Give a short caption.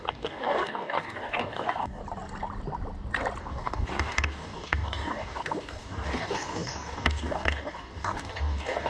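Kayak paddle strokes: the blades dipping and splashing in the water.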